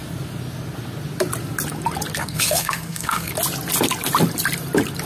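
Muddy water sloshing and dripping as a hand scrubs a mud-coated toy hammer in a basin. Small irregular splashes and drips start about one and a half seconds in.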